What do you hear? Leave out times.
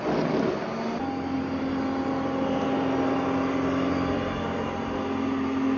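Ecovacs Deebot Ozmo 950 robot vacuum running: a brief scuff as a hand touches its lid.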